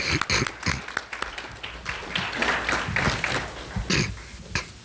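Several sharp hand claps close to a microphone, then scattered applause from an audience that thins out. A brief louder noise stands out about four seconds in.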